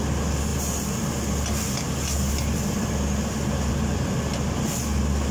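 Silicone spatula stirring rice, chicken and vegetables in a stainless steel pot, giving a few faint scrapes and clicks over a steady low hum.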